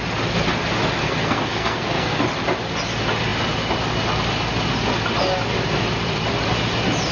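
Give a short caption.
Car assembly plant floor noise: a dense, steady wash of machinery and air noise over a low hum, with scattered clicks and a few short falling squeaks.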